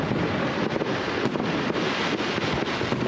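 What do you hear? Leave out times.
Professional aerial fireworks: shells bursting one after another, many sharp bangs and crackles over a continuous rumble.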